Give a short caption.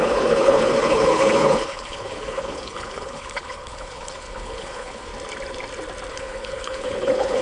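Muffled underwater water noise heard through a GoPro's waterproof housing.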